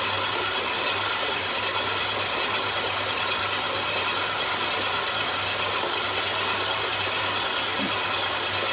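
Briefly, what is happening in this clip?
Electric stand mixer's motor running steadily with an even hum, with a few light clinks of a spoon against the bowl.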